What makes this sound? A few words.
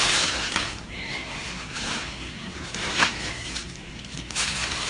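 plastic bag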